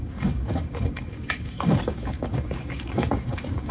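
Scuffs and rustles of a person moving fast, feet on leaf-strewn grass and clothing, as a rattan stick is drawn from the belt and swung, with a few short sharp sounds; the strongest comes about two seconds in.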